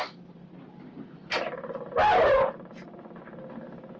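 An elderly woman crying in distress: a gasping breath at the start, then a loud wailing sob about two seconds in.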